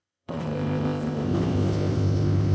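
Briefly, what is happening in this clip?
Outboard motor of a small boat running steadily at speed over open sea, with wind and water noise.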